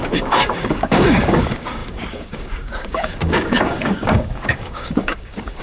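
A string of sharp knocks and thuds, irregularly spaced, with a voice heard briefly between them.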